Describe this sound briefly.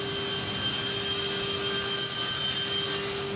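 Griggio two-blade sliding table panel saw running with a steady hum alongside its dust extractor.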